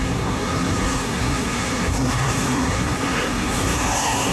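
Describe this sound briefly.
CNC milling machine running between cuts.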